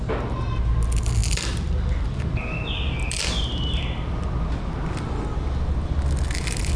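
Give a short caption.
Crisp, hollow fried potato balls crackling as they are handled and squeezed between the fingers.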